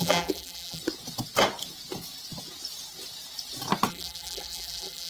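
Kitchen knife chopping through carrot onto a cutting board: two sharp chops about a second and a half apart, with lighter taps between them and another knock about four seconds in.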